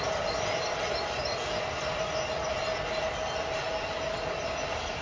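Toy electric train sets running on plastic track: small motors give a steady whine over a constant rushing noise from wheels and gears.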